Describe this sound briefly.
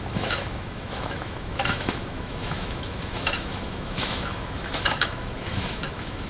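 Footsteps crunching irregularly on dry leaf litter and twigs on a forest floor.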